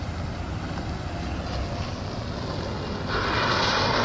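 A Renault Mégane doing donuts: its engine runs as a low steady rumble, then about three seconds in a loud hiss of scrubbing tyres comes in as the car spins close by.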